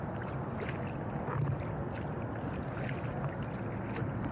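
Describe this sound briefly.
Inflatable kayak being paddled: paddle splashes and water lapping against the hull, over a steady hum of highway traffic from the bridge ahead.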